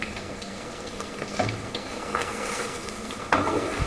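Paneer cubes deep-frying in hot oil in a wok: a steady sizzle with scattered crackles. A metal ladle stirs the pieces, with a louder clatter against the wok about three and a half seconds in.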